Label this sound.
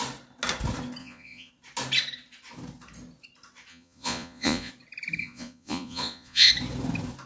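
canary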